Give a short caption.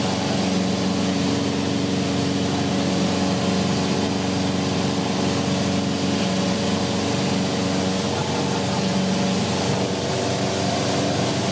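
Piper Warrior's four-cylinder Lycoming engine and propeller running in a steady, loud drone, heard from inside the cabin.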